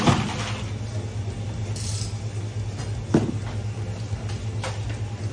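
Knocks and handling noises of fish being worked at a prep counter: a loud knock about half a second in and another near the middle, with a short hiss between them, over a steady low hum.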